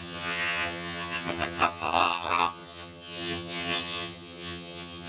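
Cling film crinkling and crackling in irregular bursts as a pressed meat patty wrapped in it is pulled out of a plastic burger press.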